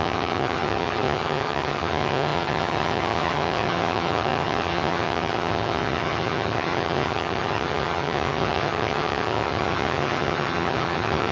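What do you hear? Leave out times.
Formula Predators single-seater racing car's engine running hard at high revs, heard loud and close from a camera mounted on the car; its pitch holds nearly steady with a few small dips and rises, over a constant rush of wind and road noise.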